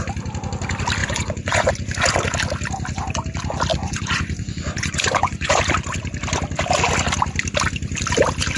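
Shallow muddy water splashing and sloshing as bare feet wade and hands grope through it for fish, in irregular splashes with a sharper one about five seconds in. A steady low hum runs underneath.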